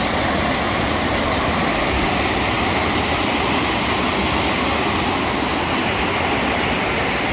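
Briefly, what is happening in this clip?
A stream running: a steady, unbroken rush of water.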